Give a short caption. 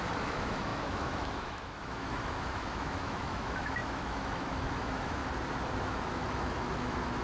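Steady road traffic noise: a continuous wash with a low rumble.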